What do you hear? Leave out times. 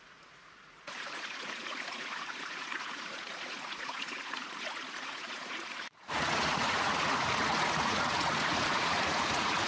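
Small mountain creek splashing down over rocks in a steady rush of water. It comes in three stretches that start and stop abruptly.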